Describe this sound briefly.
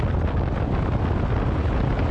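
Wind rushing over the microphone of a riding motorcycle, over the KTM 1290's V-twin engine running at cruising speed.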